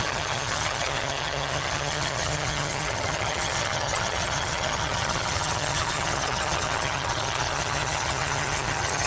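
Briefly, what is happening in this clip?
1971 Massey Ferguson 135 Ebro tractor engine running steadily at a low idle, an even, fast knocking of firing strokes.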